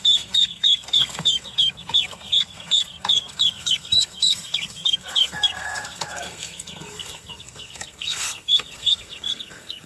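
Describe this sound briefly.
Ducklings peeping.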